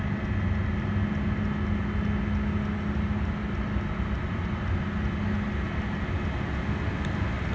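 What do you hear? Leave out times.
Steady mechanical hum: a low, even drone with a few faint high whines over it, holding the same level throughout.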